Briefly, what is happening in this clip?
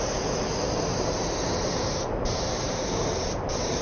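Gravity-feed spray gun hissing as it sprays thinned, dye-tinted lacquer onto a guitar body. The passes are broken by about twenty brief pauses as the trigger is let go, over a steady low rumble.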